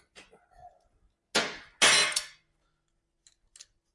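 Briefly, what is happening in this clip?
A steel exhaust tube, locking clamp pliers and a hammer knocking and clattering on a steel welding table as they are handled and set in place.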